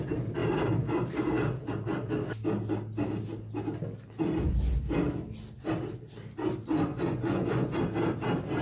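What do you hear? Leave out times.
Steel drill spindle being twisted back and forth by hand inside its cast-iron bearing housing: an irregular metal-on-metal scraping rub in repeated strokes.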